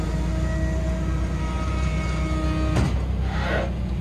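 A vehicle engine idling steadily, with a sharp clack about three seconds in followed by a short hiss.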